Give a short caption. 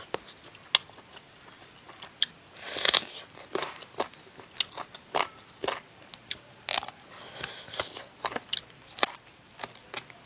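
Close-miked mouth sounds of a man eating chicken curry with rice by hand: biting and chewing meat off chicken bones, with many short wet smacks and crunches.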